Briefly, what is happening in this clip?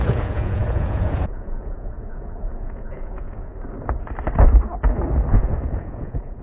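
A pumpkin being crushed under a slowly rolling car tyre: sharp cracks and pops as the rind splits.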